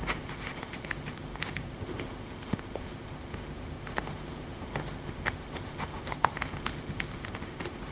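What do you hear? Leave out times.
A sheet of origami paper being folded and creased by hand: irregular soft crackles and clicks as the paper is bent and pressed.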